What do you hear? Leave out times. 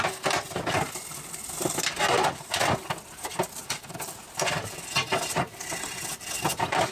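Gun-cleaning brush scrubbing paint off shotgun parts in a metal trough: irregular rasping strokes, some quick and some drawn out.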